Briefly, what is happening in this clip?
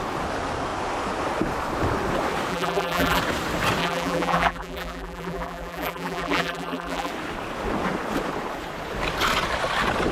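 Whitewater rushing around a kayak as it is paddled through a shallow rocky rapid, with occasional paddle splashes and wind buffeting the microphone.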